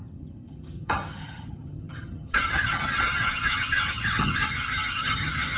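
Hot oil in a frying pan on a portable gas stove starts sizzling abruptly about two seconds in and keeps up a loud, steady hiss. Before that there is a short clink of the spatula against the pan.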